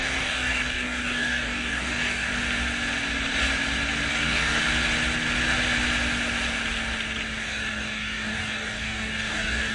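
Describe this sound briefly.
Snowmobile engine running under way, its pitch drifting up and down with the throttle.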